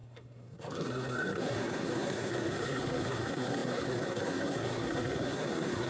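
Electric sewing machine starting up about a second in, its motor whine rising as it gets up to speed, then stitching steadily through a seam.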